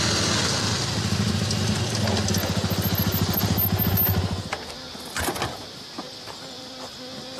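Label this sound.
motorcycle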